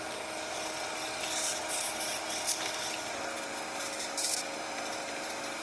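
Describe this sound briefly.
Shoe-repair machine running steadily as the edge of a newly attached rubber sole is worked against it for trimming.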